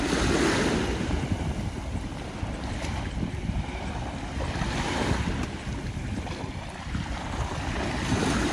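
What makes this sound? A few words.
waves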